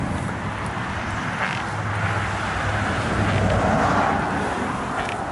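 A distant vehicle passing, heard as a broad, even rumble that swells to its loudest about four seconds in and then fades.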